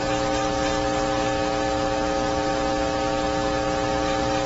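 Stereo speakers turned up full, playing the output of a homemade pickup made from an iron-core 120-to-12 volt step-down transformer fixed to a steel beam with neodymium magnets. It gives a steady electrical hum of several held tones over a constant hiss.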